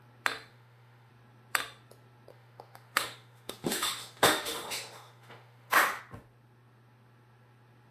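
A cockatoo's beak clicking and smacking as it chews a piece of banana: about seven sharp clicks, bunched most closely in the middle, over a steady low hum.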